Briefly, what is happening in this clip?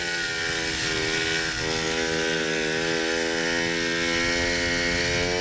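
Speedway bike's 500cc single-cylinder methanol engine running hard through a practice lap.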